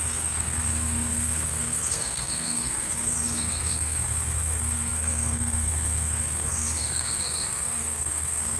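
Steady, high-pitched chorus of insects trilling without a break. Three short chirping calls cut in briefly. A faint low hum runs underneath.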